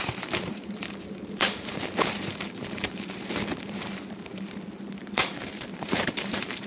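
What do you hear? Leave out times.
Plastic bubble wrap crinkling and rustling between the fingers.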